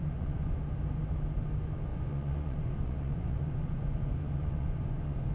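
Steady cockpit noise of a Bombardier Challenger 350 in the climb after takeoff: the rush of air over the airframe and the run of its twin turbofans, with a constant low drone under it.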